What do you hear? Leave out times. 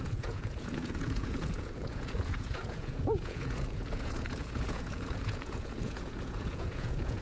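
Wind rushing over a chest-mounted action camera's microphone as a mountain bike descends a dirt singletrack fast, with steady tyre noise on the trail and scattered ticks and rattles from the bike.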